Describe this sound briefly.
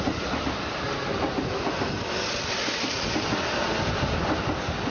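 JR East E233-2000 series electric commuter train entering the station and braking past.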